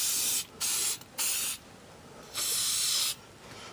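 Aerosol can of rust-destroying spray hissing in four short bursts of spraying, the last one the longest after a pause of about a second.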